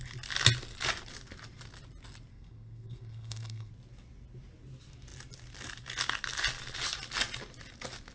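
Foil wrappers of hockey card packs being torn open and crinkled by hand, in two bouts: one about half a second in, and another from about five and a half to seven and a half seconds in.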